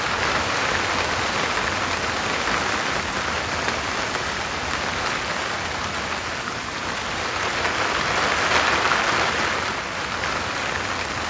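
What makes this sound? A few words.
rain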